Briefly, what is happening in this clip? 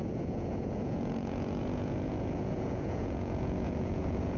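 Husqvarna 701 supermoto's single-cylinder engine under way.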